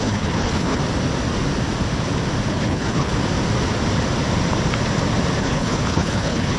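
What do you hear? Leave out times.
Fast river rapids rushing: a steady, loud wash of whitewater over rocks.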